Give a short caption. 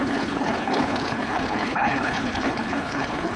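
Hard plastic wheels of children's ride-on toys rolling over a concrete sidewalk: a steady gritty rumble scattered with small clicks and rattles.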